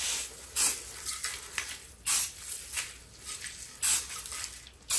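Aerosol spray paint can giving several short, faint hisses about a second apart, spraying paint over dry grass laid on a rifle as a camouflage stencil.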